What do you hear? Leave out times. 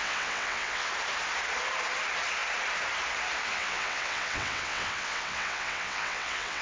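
Audience applauding steadily.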